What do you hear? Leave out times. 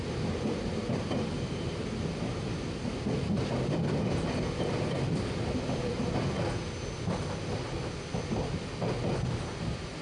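Meitetsu 6000-series resistance-controlled electric multiple unit heard from inside the passenger car.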